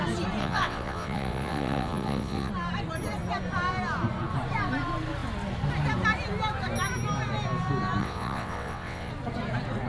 Yongle St., Changhua City - Walking in the market
Walking in the traditional market
18 March, ~09:00